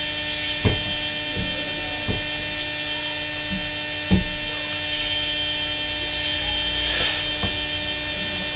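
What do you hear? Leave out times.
Steady electrical mains hum with a stack of overtones, broken by a few faint short clicks.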